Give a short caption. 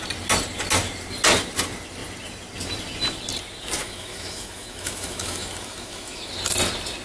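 Metal tongs clicking and tapping against a wire grill rack as skewers are turned and lifted.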